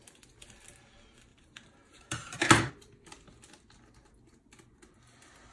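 Hands handling a plastic cleaning-solution packet and a plastic tumbler drum: small scattered clicks and rustles, with one loud, brief handling noise about two and a half seconds in.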